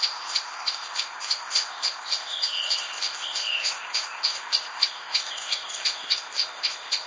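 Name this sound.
woodpecker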